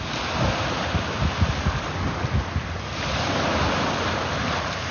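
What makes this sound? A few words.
wind and waves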